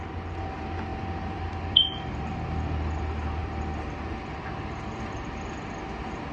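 Steady low hum and hiss, with one short high-pitched chirp about one and a half seconds in.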